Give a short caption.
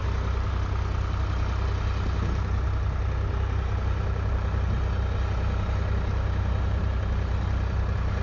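1970 Ford 3000's 2.9-litre three-cylinder diesel engine running at a steady speed: a constant low drone that holds one pitch throughout.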